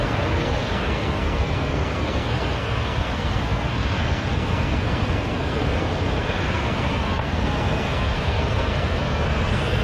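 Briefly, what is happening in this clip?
Airbus A320-200 jet engines running as the airliner rolls out along the runway after landing.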